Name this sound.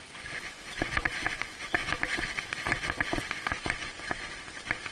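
walking noise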